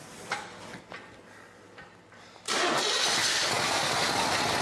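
Chevrolet 350 small-block V8 in a Farmall H tractor firing on its first start in years, primed with gas poured into the carburetor bowls. After a few faint clicks, it catches suddenly just under three seconds in and keeps running.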